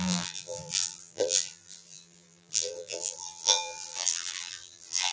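Okra pods being cut by hand with a small knife over a metal wok: a string of sharp clicks and snaps, several with a short metallic ring as the knife or falling pieces strike the pan.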